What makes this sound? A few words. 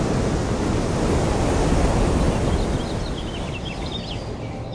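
wind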